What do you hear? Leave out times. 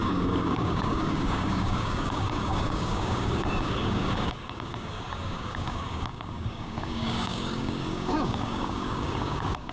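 Road traffic heard from a moving bicycle.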